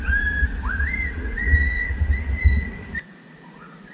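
Coyote howling: a run of high, wavering notes, each rising and then held, several overlapping. They cut off abruptly about three seconds in.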